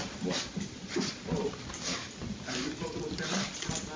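A Shih Tzu making short, soft vocal sounds as it wrestles and shakes a plush toy, with several brief bursts of rustling from the play.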